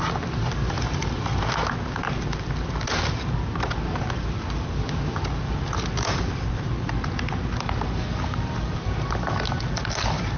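Foil packaging bag crinkling and a utility knife cutting through the tray's straps. Scattered sharp clicks and rustles come several seconds apart over a low steady room hum.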